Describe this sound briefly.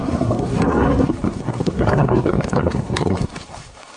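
Glock pistol firing at steel targets: several spaced shots.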